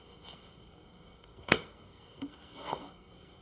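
K-pop album and photocard packaging handled by hand: one sharp tap or click about two seconds in, a smaller tap and a short soft rustle after it, and another click near the end.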